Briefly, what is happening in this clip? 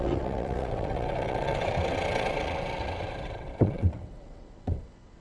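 Radial arm saw fitted with a dado head running down after switch-off.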